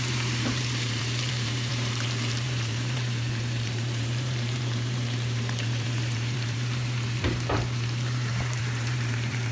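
Chicken pieces and red pepper sizzling in a frying pan as crushed tomato is stirred in with a wooden spatula, over a steady low hum. A couple of sharp knocks against the pan come about three-quarters of the way through.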